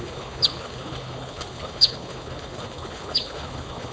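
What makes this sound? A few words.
eastern phoebe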